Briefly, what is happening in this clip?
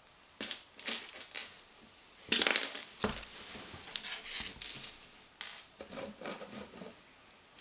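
Loose plastic LEGO bricks clicking and clattering irregularly as a hand rummages through a pile of pieces on a tabletop and fits bricks onto a build.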